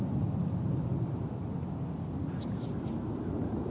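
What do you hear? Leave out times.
Steady low rumble of wind on an outdoor microphone, rising and falling, with a few faint distant voices.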